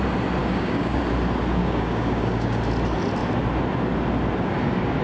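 New Flyer DE60LF articulated diesel-electric hybrid bus pulling away into the tunnel, its low engine hum dropping off about three seconds in. Throughout there is a steady rushing noise that echoes in the tunnel.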